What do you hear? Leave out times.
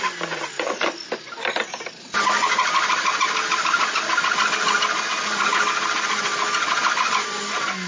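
A tool working hardwood, giving a continuous rasping, scraping sound made of rapid repeated strokes, which stops and starts abruptly several times.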